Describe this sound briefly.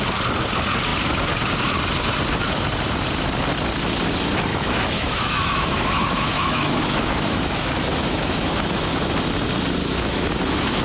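Go-kart engine heard onboard at racing speed.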